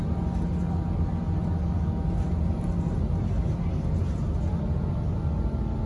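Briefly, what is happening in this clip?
Steady running noise heard from inside a 2017 Gillig BRT transit bus on the move: engine and drivetrain with road rumble, the engine note drifting slowly up and down as speed changes, and a few light rattles.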